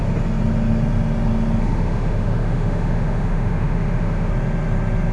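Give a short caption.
Volvo EC380 excavator's diesel engine running steadily.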